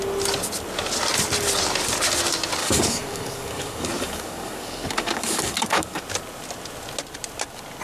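Hands working at the steering wheel and handling a handheld code reader inside a car: scattered clicks and rattles, with a quick run of sharp clicks a little past halfway and two more near the end.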